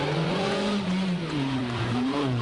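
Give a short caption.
Rally car engines at full throttle on a special stage, several cars one after another: the pitch climbs and falls repeatedly as each car revs up, changes gear and lifts off for corners, with abrupt changes from one car to the next.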